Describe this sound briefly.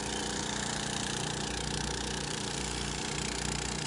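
Small petrol generator engine running steadily at a constant speed.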